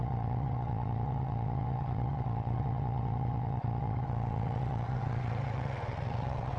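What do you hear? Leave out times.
Yamaha MT-09's three-cylinder engine idling steadily.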